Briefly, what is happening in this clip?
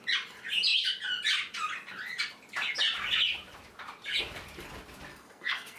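A room full of small pet parrots, budgies and parakeets, chirping and chattering in repeated high-pitched bursts with short lulls between them.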